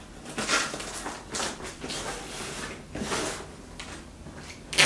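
Kitchen knife slicing through packing tape on a cardboard box: several short scratchy strokes, with rustling cardboard.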